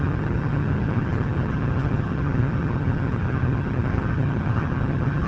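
Steady road and engine noise inside a moving car's cabin, an even hiss over a low hum.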